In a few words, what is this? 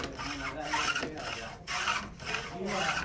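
hand plane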